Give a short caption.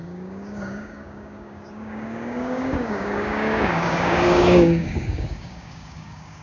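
Mercedes-AMG GLE 53's turbocharged inline-six accelerating hard past the listener.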